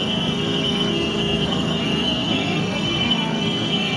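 Rushing tsunami floodwater with a steady, high-pitched alarm tone sounding over it.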